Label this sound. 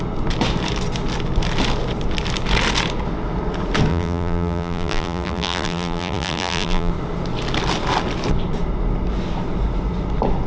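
plastic bag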